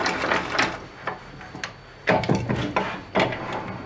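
Metal clunks and clicks of a lathe's tailstock turret head being handled and turned to bring the next tool in line. A scraping start is followed by several sharp knocks, the loudest a little over two seconds in.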